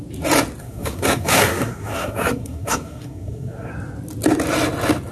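Gerber Paraframe Mini folding knife blade slicing through packing tape along the edge of a cardboard box: a few short scraping strokes, with one sharp click about three-quarters of the way in.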